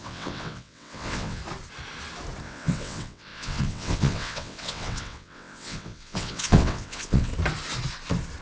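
Large empty cardboard shipping box being handled and shifted, with rustling and scraping cardboard and a series of dull thumps, the loudest about seven seconds in, plus footsteps.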